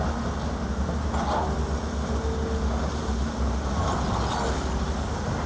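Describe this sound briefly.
Diesel engines of a Caterpillar 320 excavator and a dump truck running steadily with a low drone.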